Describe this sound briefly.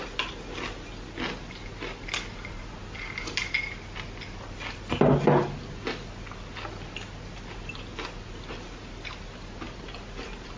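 Crunchy plantain chips being bitten and chewed up close, with chips clinking in a glass dessert bowl as she picks at them.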